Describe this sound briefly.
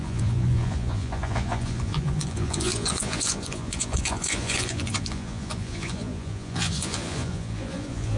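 Protective liner being peeled off the 3M adhesive backing of an LED light strip a little at a time: irregular short bursts of tearing and crinkling plastic film, with pauses where the strip is pressed down.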